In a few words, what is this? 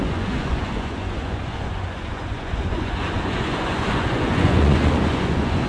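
sea waves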